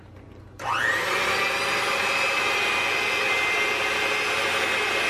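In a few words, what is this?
hand mixer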